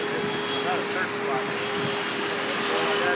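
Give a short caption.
Wind and rushing sea noise aboard a ship under way, with a steady hum and faint voices in the background.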